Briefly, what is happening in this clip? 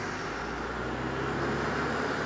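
Diesel engine of a truck-mounted hydraulic crane revving up and running hard to drive the hydraulics while hoisting a steel chimney stack.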